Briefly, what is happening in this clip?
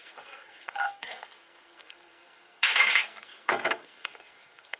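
Metal clinks and clicks of wheel bolts being unscrewed and handled as a car's road wheel is taken off.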